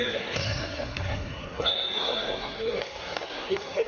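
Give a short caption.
A basketball bouncing on a hardwood gym floor among the voices of players and spectators talking and calling out, echoing in a large gym.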